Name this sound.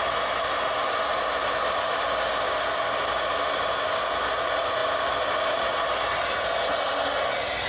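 heat gun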